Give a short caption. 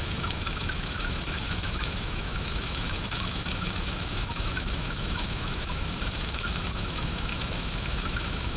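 Rainstick with its beads trickling down inside the tube, a faint, steady patter of many tiny clicks like light rain that keeps going without a break.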